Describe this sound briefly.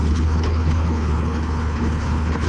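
Diesel engines of a Hyundai wheeled excavator and a farm tractor running steadily together, a deep continuous drone.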